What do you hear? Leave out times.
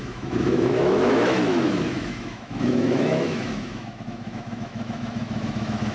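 2000 Aprilia RSV Mille's 998 cc 60-degree V-twin engine idling, revved in several short throttle blips that rise in pitch and fall back to idle.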